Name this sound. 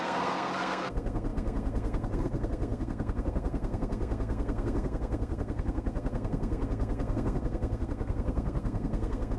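helicopter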